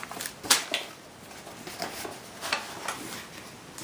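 A few sharp clicks and light knocks from a cardboard gift box and its contents being handled, the loudest about two-thirds of a second in.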